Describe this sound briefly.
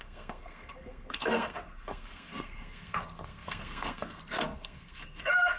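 Scattered light metal clicks and knocks as the magnetic drill is handled on the steel frame.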